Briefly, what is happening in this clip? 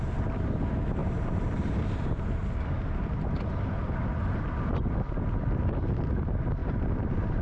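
Wind rushing over the microphone of a camera on a racing bicycle moving at about 30 mph: a loud, steady rumble.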